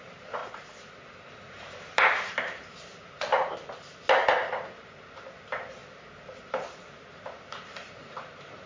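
Small wooden rolling pin rolling and knocking on a wooden tabletop as dumpling wrappers are rolled out. It makes a series of short rolling and tapping sounds, the three loudest between about one and a half and four and a half seconds in.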